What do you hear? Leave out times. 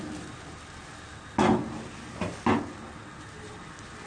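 A silicone spatula scraping and pushing under a frying egg in a non-stick frying pan, to loosen it for turning.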